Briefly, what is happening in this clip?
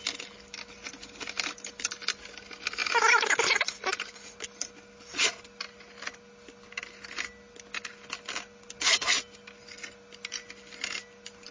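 Small screwdriver undoing screws on an aluminium equipment case, with scattered sharp clicks of metal on metal and a few short scraping rattles as screws and panels are handled.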